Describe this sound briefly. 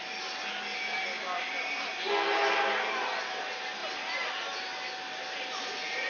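Horn of an approaching Norfolk Southern SD60E locomotive, heard from far off.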